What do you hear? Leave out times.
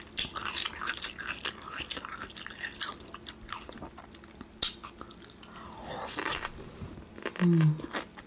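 Close-miked mukbang eating: wet chewing, lip smacks and small crunches of sauce-coated food, with many sharp clicks throughout.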